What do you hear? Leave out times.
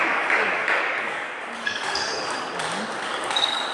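Table tennis balls clicking off bats and tables.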